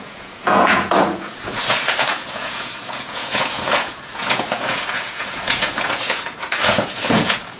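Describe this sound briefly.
Papers rustling and being shuffled on a desk, with light knocks and clinks of handling.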